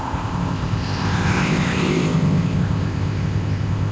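A car passing on the road, its noise rising to a peak about two seconds in and then fading, over a steady background of traffic.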